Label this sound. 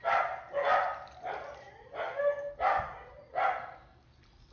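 dog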